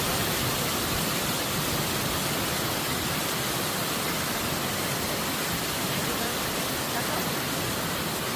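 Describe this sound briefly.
Fast-flowing water rushing over small cascades and mossy rocks, a steady, even rush.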